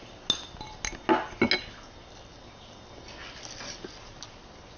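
Metal spoon clinking against a small ceramic bowl: several sharp clinks close together in the first two seconds.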